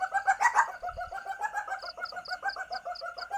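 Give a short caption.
Common palm civet (musang pandan) calls, given as a female in heat calling males.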